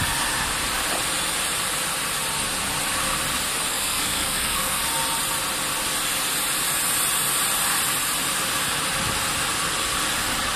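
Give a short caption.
Steady machine-shop noise: continuous machinery hum with an even hiss, unchanged throughout.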